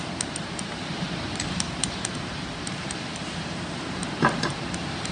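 Small ticks and crackles of crushed peanuts as a jam-coated cookie is pressed and rolled in them on a glass plate, mostly in the first half, with one sharper knock about four seconds in, over a low steady hum.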